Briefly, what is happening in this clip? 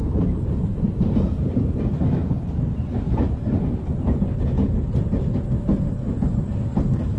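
SBF Visa spinning coaster car rolling along its steel track, a steady loud rumble with a dense clatter of small clicks from the wheels.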